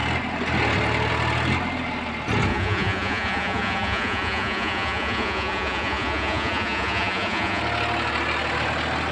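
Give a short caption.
Massey Ferguson 7235 tractor's diesel engine running steadily under load, its rear tyres dug into mud with a loaded straw trolley behind.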